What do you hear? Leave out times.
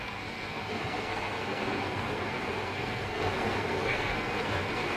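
Wind rush and road noise on an action camera's built-in microphone while riding a Bajaj Pulsar NS200 at highway speed, with the motorcycle's single-cylinder engine running steadily underneath.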